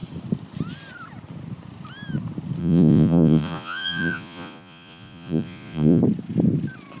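Newborn kittens mewing: about five short, thin, high mews, with a longer, steadier one about four seconds in. Low rustling and rubbing from fur brushing against the phone is loudest about two and a half to three and a half seconds in.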